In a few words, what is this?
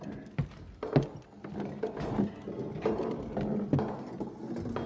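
footsteps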